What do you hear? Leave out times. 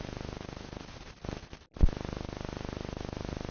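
Steady hiss with no sound from the scene itself: the background noise of a silent newsreel's film transfer.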